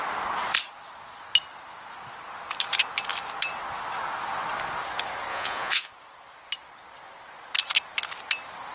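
Two shots from a sub-12 ft·lb FX Impact PCP air rifle, about five seconds apart, each a single sharp report. Runs of lighter clicks come between the shots and after the second.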